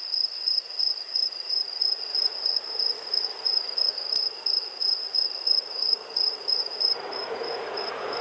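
A cricket chirping at night: a high, thin trill pulsing about three times a second, growing fainter near the end as faint low background noise rises.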